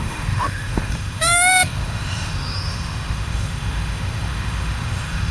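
Macaque giving two short, shrill, wavering squeals, about one and a half seconds in and again near the end, over a steady low rumble.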